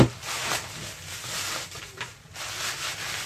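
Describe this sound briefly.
Bubble wrap and tissue paper rustling and crinkling as a package is unwrapped by hand.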